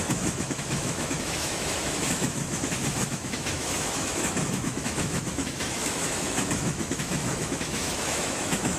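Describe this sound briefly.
Loud steady rumble of a long mixed freight train's cars rolling past: double-stack container well cars, autoracks and tank cars. Wheels clack rhythmically over the rail joints, with rattling from the cars.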